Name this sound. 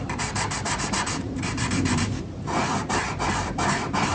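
marker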